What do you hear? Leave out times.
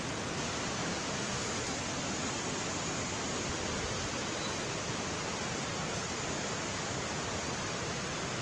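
River water rushing over rocks, a steady, even hiss.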